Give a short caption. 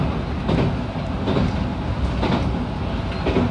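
Electric rapid train running on the line, heard from inside the front car: a steady rumble with sharp wheel clicks over rail joints at uneven intervals.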